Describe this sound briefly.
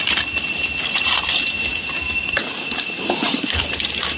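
Dry fallen leaves crackling and rustling in irregular small clicks as hands move through the leaf litter to pick a mushroom, with a faint steady high tone behind.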